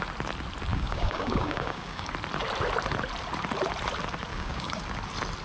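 Water dripping and trickling from a wet cast net as it is hauled up out of shallow water, many small patters and splashes.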